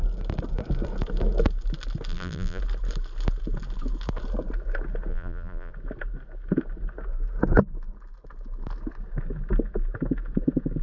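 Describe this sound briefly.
Underwater sound picked up through a camera's waterproof housing: a muffled rumble of moving water with gurgling and scattered knocks and clicks.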